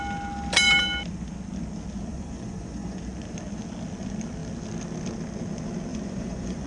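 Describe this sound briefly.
N-scale model trains running on the layout's track: a steady low rumble of wheels and small electric motors with a faint high whine.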